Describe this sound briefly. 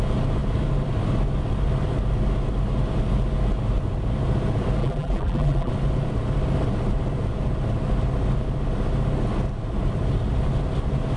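Steady car cabin noise at highway cruising speed: a low, even drone of tyres, engine and wind that does not change.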